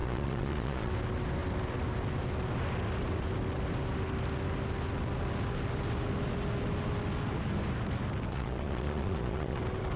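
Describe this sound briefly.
Heavy wind blast on an action camera's microphone while a Triumph Daytona 675R's 675 cc three-cylinder engine with a Yoshimura full exhaust runs at steady cruising speed. A faint engine drone lies under the wind and steps up or down in pitch several times as the revs change.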